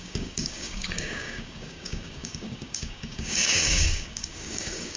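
Ballpoint pen writing on paper: faint scratching and small ticks of the pen tip. There is a louder brush of noise about three and a half seconds in.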